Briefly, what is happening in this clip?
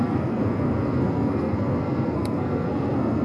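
Semi-truck cab noise while driving: the steady drone of the engine mixed with tyre and road noise on an icy, snowy road.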